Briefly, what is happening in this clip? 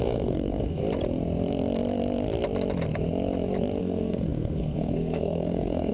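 Dirt bike engine running hard, its revs rising and falling again and again with throttle and gear changes.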